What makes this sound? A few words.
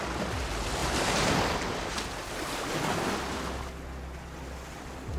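wind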